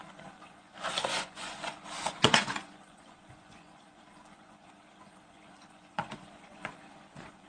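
Aquarium heater packaging being handled: a couple of seconds of loud rustling and rattling as the glass heater is pulled out of its box, loudest about two and a half seconds in, followed by three short knocks.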